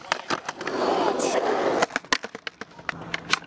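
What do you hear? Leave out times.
Skateboard wheels rolling over a concrete skatepark in several runs, broken by sharp clacks of the board popping, hitting a metal rail and landing.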